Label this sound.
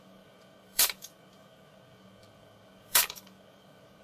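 air pistol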